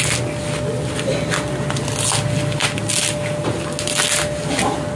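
Coconut husk being pried and torn off with a screwdriver and by hand: a string of faint, irregular scratchy rips of coir fibre.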